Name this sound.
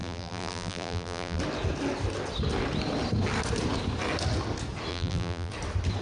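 horse hooves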